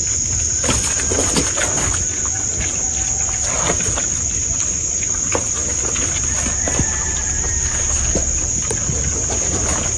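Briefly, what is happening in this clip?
Feral hogs rooting through swamp brush: scattered snaps of twigs and rustling leaf litter.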